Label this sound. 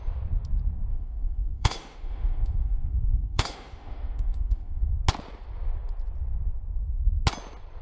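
pistol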